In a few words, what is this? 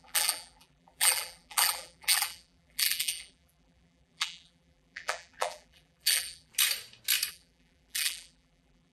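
ratchet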